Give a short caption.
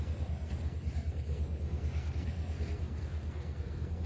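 Freight cars of a passing train rolling by close at hand: a steady low rumble of steel wheels on the rails.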